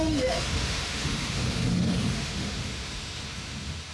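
A man's voice says "oh yeah" at the start over a noisy wash like rain, with a low rumble about two seconds in; the wash fades away toward the end as the track closes.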